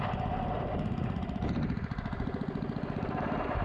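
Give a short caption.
Small boat engine running steadily, with a fast, even pulsing.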